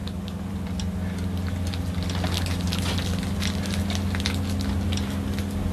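Steady low hum with faint, scattered crackles and rustles of handling as a potted plant is moved about close to the microphone; the crackles are thickest in the middle.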